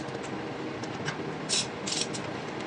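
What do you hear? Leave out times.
Steady hum of running diesel machinery, with short high-pitched hissing ticks at irregular intervals.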